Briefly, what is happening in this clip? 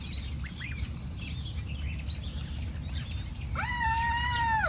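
Ducklings peeping: many short, high chirps.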